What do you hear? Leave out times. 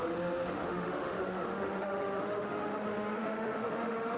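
Electric interurban railcar running through a tunnel: a steady rumbling noise with a few constant tones that holds unchanged throughout.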